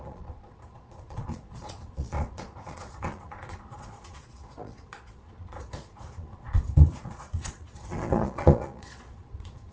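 Sheet of origami paper rustling and crinkling as it is folded and creased by hand, in many short crackles. Two louder thumps come about seven seconds in and again a little after eight seconds.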